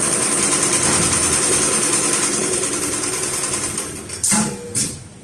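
Automatic programmable sewing machine running at speed, stitching through thick braided climbing rope with a fast, even rattle. It stops near the end, followed by two short sharp bursts about half a second apart.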